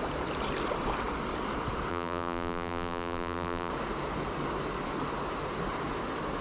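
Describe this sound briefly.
Shallow river flowing over riffles and stones: a steady rushing of water, with a steady high-pitched hiss over it.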